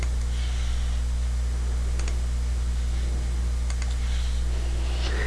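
A few faint clicks from operating a computer, some coming in quick pairs, such as key presses and mouse clicks while marking points in photogrammetry software. A steady low electrical hum runs underneath.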